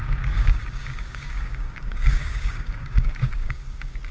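Skis sliding and scraping over packed, chopped-up snow, with wind buffeting the action camera's microphone as a low rumble. A sharp click about three seconds in.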